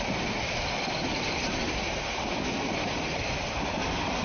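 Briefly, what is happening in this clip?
Diesel locomotive approaching with a steady low engine drone.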